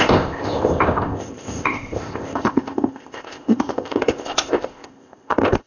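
Kitchen handling sounds: utensils and dishes clinking and knocking irregularly, with one sharp knock about five seconds in.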